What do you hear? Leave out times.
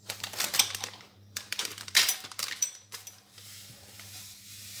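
Instant mashed-potato powder being poured from a foil packet into hot milk in a stainless steel pot and stirred in with a wooden spoon.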